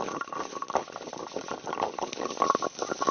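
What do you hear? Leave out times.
Scraping and crackling of children sliding down an icy slope on a seat.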